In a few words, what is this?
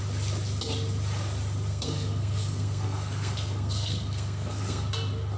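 spatula on wok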